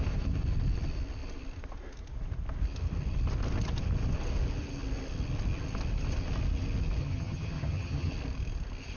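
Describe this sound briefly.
Mountain bike riding fast down a dirt trail: wind buffeting the microphone over the rumble of the tyres on packed dirt, with sharp rattles and clacks from the bike over bumps.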